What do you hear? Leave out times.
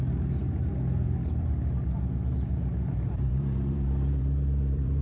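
McLaren 650S's twin-turbo V8 running at low revs as the car creeps forward.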